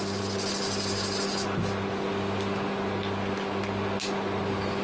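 Marker nib scribbling on paper for about the first second and a half, over the steady hum of an electric fan with a slow regular pulse; a couple of faint clicks follow.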